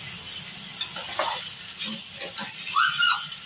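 Jackfruit, potato and pea curry sizzling in a metal kadai while a metal spatula stirs and turns it, scraping and knocking against the pan: the jackfruit being fried down dry in the masala before water goes in. A brief high squeak about three quarters of the way through.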